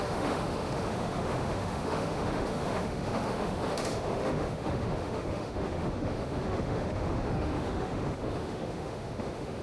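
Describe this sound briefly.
Wind buffeting the microphone of a mirror-mounted action camera on a Suzuki Burgman 400 scooter riding at road speed, mixed with the scooter's running and road noise.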